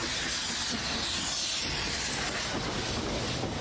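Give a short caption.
Hudswell Clarke 0-6-0 steam tank locomotive working past at low speed: steady chuffing exhaust beats with loud hissing steam from its open cylinder drain cocks.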